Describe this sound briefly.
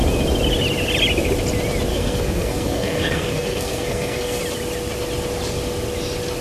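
Outdoor ambience: scattered bird chirps and short wavy whistled calls over a steady faint hum.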